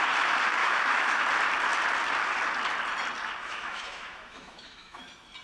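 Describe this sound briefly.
Audience applauding.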